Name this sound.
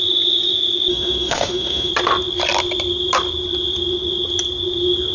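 insects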